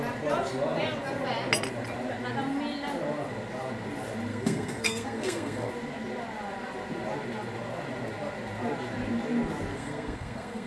caffè bar, luino
Kaffeebar, Markt am Mittwoch, typische Italianità, Espresso